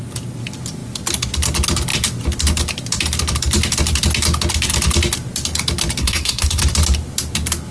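Typing on a computer keyboard: a run of keystrokes, sparse at first, then fast and steady, with brief pauses about five and seven seconds in.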